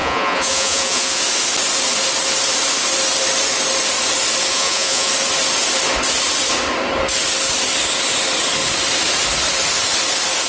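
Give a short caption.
Compressed-air paint spray gun hissing steadily as it sprays engine paint, spraying nicely.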